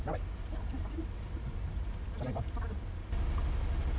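Short appreciative "mm" sounds from people chewing food, twice, once near the start and once about two and a half seconds in. A steady low rumble in the car cabin runs under them.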